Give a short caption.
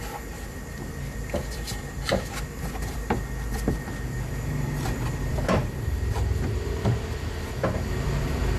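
Hard plastic clunks, scrapes and clicks as the radiator fan shroud is pushed and fitted into place.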